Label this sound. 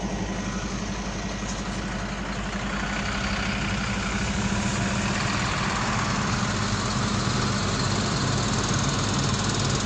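truck engine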